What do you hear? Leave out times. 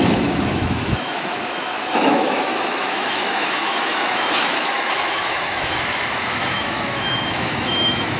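Heavy cargo-handling vehicles running.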